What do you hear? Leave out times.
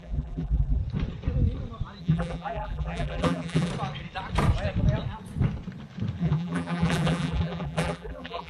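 Canoes on wheeled portage carts pushed over bare rock and tree roots: wheels rumbling with many knocks and rattles from the carts and hulls.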